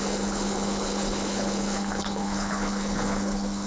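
A steady low hum in the background, with two faint clicks, one a little after two seconds and one about three seconds in.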